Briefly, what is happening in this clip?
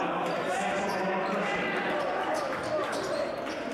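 Basketball gym sounds.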